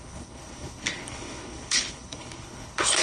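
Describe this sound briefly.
Scattered metallic clicks and taps of hand tools working at the crankshaft nose of a Jeep 4.0 engine as the harmonic balancer is fitted.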